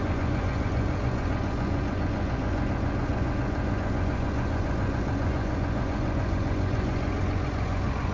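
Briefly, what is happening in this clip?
Cat 320D2 excavator's diesel engine idling steadily.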